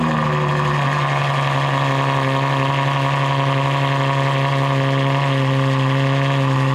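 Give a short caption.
Ferrari F12 Novitec N-Largo S's V12 engine firing up cold, flaring briefly and settling into a steady fast cold idle.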